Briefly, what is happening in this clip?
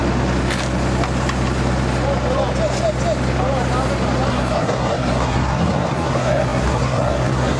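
Truck-mounted crane's engine running steadily as it hoists a wrecked car, with people talking in the background.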